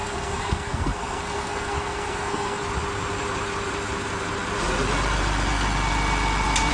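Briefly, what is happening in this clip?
Heavy tipper truck's engine running with a low rumble.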